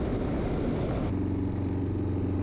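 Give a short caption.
Kawasaki KLR 650 single-cylinder engine just after starting.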